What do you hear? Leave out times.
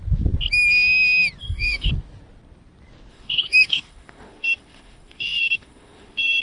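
Metal detector tones over a dug target.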